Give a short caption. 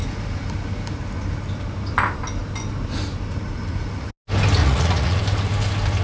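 A steady low hum with a few light clicks.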